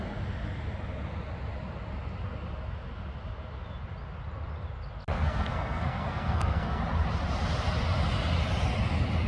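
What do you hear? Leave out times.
Heavy diesel trucks passing on a highway, engine drone and tyre noise.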